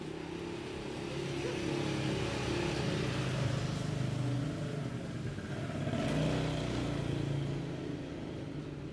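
Motor vehicle engines passing close by on a street. The engine noise swells to a peak about three to four seconds in, eases off, and swells again about six and a half seconds in.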